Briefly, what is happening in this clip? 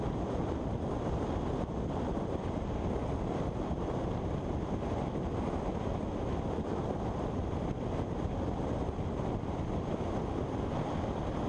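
Steady, loud wind rush on the microphone of a motorcycle-mounted GoPro at motorway speed, with the bike's road noise underneath.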